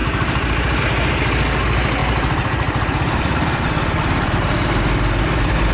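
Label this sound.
vehicle engine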